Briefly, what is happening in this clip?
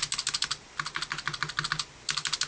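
Typing on a Redragon K589 low-profile mechanical keyboard with Outemu Red linear switches and a tape mod.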